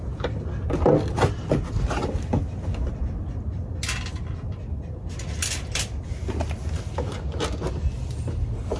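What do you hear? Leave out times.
Scattered metallic clicks and knocks from hand tools and bolt hardware as a mud flap is bolted to its bracket.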